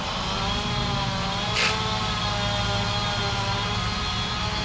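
Fire engine's engine running steadily at constant speed, with one short hiss about one and a half seconds in.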